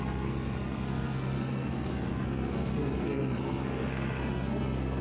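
Engine of a Stampe-Vertongen SV-4 biplane running steadily in flight, a constant propeller drone heard from the ground.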